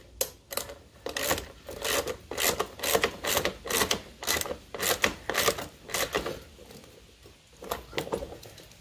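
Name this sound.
ratchet wrench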